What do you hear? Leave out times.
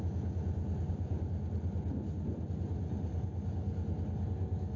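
Diesel locomotive engine running steadily with a low throb as the train rolls slowly along the track.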